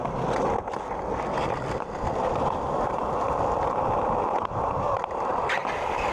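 Skateboard wheels rolling on a concrete sidewalk: a steady rumble broken by several sharp clacks.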